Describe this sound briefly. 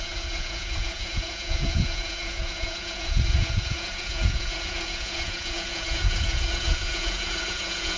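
Homemade electric Krot cultivator run through a frequency inverter, its electric motor giving a steady whine with several tones while its rotary tiller tines churn through clods of soil with uneven low thuds.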